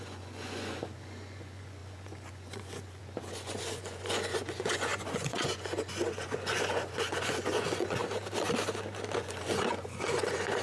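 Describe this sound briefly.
Clear plastic display packaging of a die-cast model bus being handled and opened by hand.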